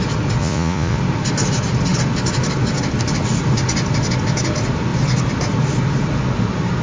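Felt-tip marker scratching across poster paper as words are handwritten, in many short strokes, over a low steady hum.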